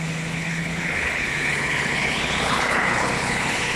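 A distant engine droning: a low steady hum that drops out about a second in, then a rushing noise that swells about three seconds in and eases off.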